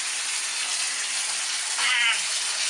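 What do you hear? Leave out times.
Water running steadily from a bath tap into a bathtub.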